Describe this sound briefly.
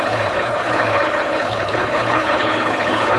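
A valve-seat machine's spinning cutter cutting an exhaust seat pocket into a cylinder head.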